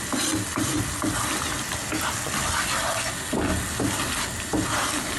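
Wooden spatula scraping and stirring a thick yogurt-and-spice chicken masala in a non-stick frying pan, in irregular strokes over a steady sizzle as the masala fries down.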